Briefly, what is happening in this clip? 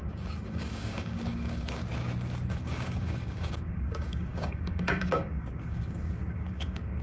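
Small objects being handled.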